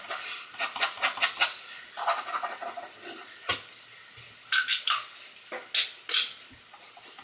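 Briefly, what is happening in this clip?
Fine-tip pen scratching on paper in quick, short hatching strokes.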